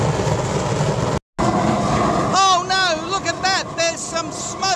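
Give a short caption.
Homemade waste oil burner running horizontally, a steady rushing noise of forced flame.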